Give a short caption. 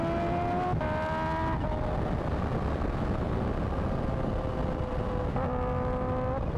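2016 Kawasaki Ninja H2's supercharged inline-four engine accelerating at freeway speed.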